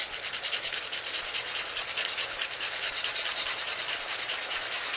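Spoon scraping quickly and evenly through rice in a thickening maple syrup sauce in a pan, a steady rasping rhythm of several strokes a second.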